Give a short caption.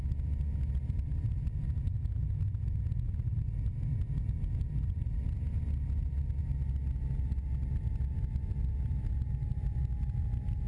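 A biplane's piston engine and propeller drone steadily in flight, heard from on board with heavy airflow rush on the microphone.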